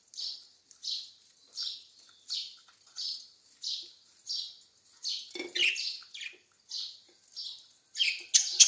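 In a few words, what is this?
budgerigar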